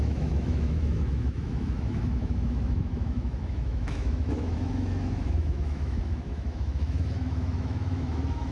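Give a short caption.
Vehicle running at low speed down a spiral parking ramp: a loud, steady engine and road rumble.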